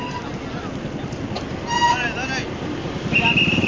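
Outdoor street noise: a low vehicle rumble with scattered distant voices about two seconds in. A short high steady tone comes at about three and a half seconds, and the rumble grows louder towards the end.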